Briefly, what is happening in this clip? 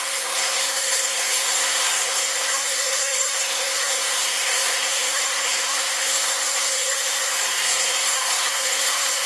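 Silvercrest 22.2 V cordless cyclonic stick vacuum switched on.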